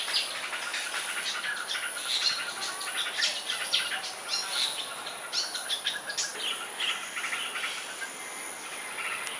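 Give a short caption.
Yellow-vented bulbul calling in short, staccato chirps over a steady high-pitched whine.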